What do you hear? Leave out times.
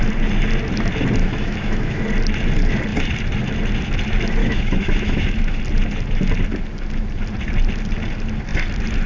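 Monotype XV ice yacht sailing over snow-covered lake ice: a steady hiss of its runners sliding through the snow, full of fine crackles.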